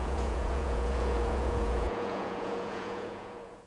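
Steady hum and hiss with a faint held tone. The deep hum cuts off about halfway and the hiss fades out near the end.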